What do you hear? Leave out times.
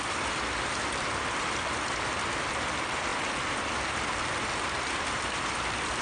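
Steady rain falling on grass and a shallow puddle: an even hiss of countless small drop hits that holds at the same level throughout.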